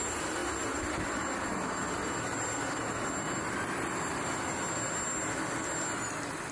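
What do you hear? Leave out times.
Vorwerk Kobold VK7 cordless stick vacuum running across a hard floor.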